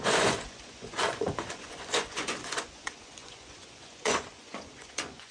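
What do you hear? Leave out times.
Tools and gear being handled and set down: irregular knocks, bumps and rattles.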